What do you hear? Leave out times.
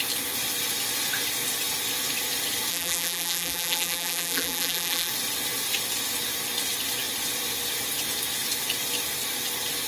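Maytag Centennial top-load washing machine with water running steadily into its tub as it fills.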